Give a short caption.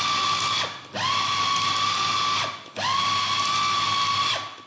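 Electric food chopper run in repeated pulses.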